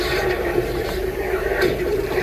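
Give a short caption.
High-pressure drain jetter running, water rushing steadily through the pipe as the whip-hose nozzle works on the blockage.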